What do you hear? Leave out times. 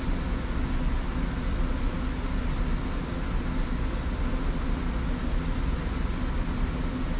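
Engine of a DRC1000-series diesel railcar idling while the train stands still: a steady low rumble with a faint even hum.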